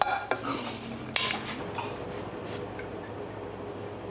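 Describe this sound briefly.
Metal saucepan, serving spoon and plates clattering as food is dished out.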